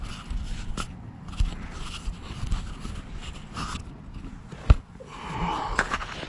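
Handling noise from a plastic-wrapped gasket package: irregular rustling and scraping with scattered clicks, and one sharp knock about four and a half seconds in.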